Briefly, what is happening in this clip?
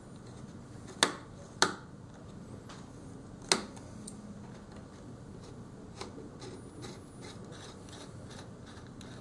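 Small screwdriver working the screws of a laptop's CPU heatsink and fan assembly: faint scraping and ticking of the driver tip in the screw heads.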